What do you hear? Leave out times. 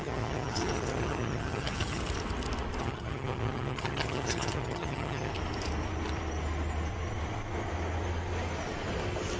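Plastic toy dump trucks pushed over dry dirt and rubble, their wheels crunching on grit, twigs and debris, with scattered sharp cracks and clicks over a steady low rumble.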